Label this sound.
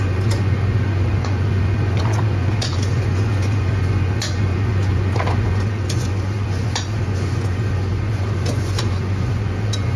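deep fryer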